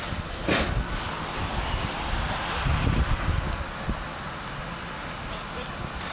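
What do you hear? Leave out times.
Pickup truck engine revving up and down as the truck climbs onto a tilt-bed trailer's bed. A few sharp knocks.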